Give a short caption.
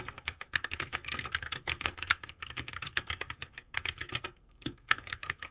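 Continuous typing on an SK61 60% keyboard with Gateron optical red linear switches, set directly on a bare desk without a mat: a dense run of key clacks with a few brief pauses.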